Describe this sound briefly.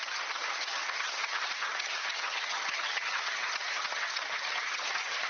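Large audience applauding, dense and unbroken.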